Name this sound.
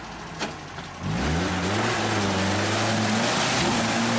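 car engine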